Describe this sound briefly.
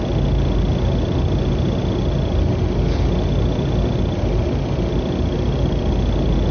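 Room tone: a steady low rumble with a faint, thin, steady high whine above it.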